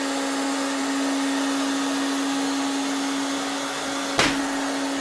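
Cleanmaxx shirt ironer's hot-air blower running steadily, a constant hum over a rush of air. About four and a half seconds in there is one sharp knock, as the fabric cover slips off a base that was not tightened properly.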